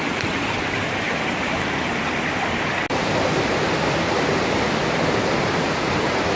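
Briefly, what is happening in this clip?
Small mountain creek running over rocks and spilling down small cascades into a pool.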